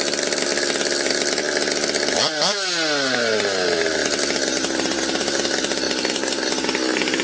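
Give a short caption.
Stihl MS 200T top-handle chainsaw's two-stroke engine running steadily.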